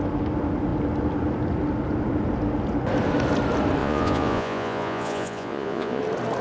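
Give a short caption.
Diesel engine of a passing inland motor tanker running with a steady drone, mixed with the rush of water from its bow wave.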